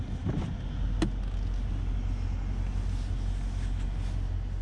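Mercedes-AMG GT 63 S 4-door's 4.0-litre twin-turbo V8 idling as a steady low drone, heard from the driver's seat. Two short clicks in the first second or so as the driver's door is unlatched and opened.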